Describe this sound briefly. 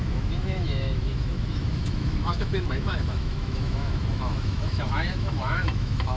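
Steady low rumble of road traffic, with car and motorbike engines passing close by, under people talking on and off.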